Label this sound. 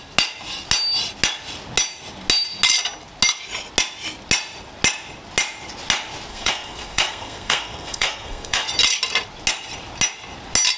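hammer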